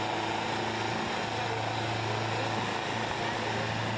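Diesel tractor engines running hard and steady, as in a tractor tug-of-war pull, with a constant low drone under a wash of engine noise.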